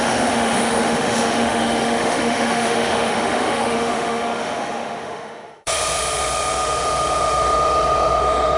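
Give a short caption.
NJ Transit diesel push-pull commuter train, led by a PL42AC locomotive, rolling close past a station platform: a steady loud rumble of wheels and engine.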